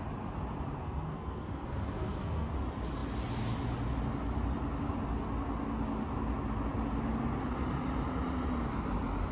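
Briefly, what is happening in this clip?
Diesel double-decker buses moving off and driving past, their engine note rising and falling.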